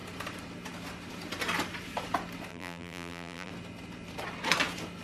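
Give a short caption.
Packaging of a newly delivered coffee machine being opened: rustling and scraping in short bursts.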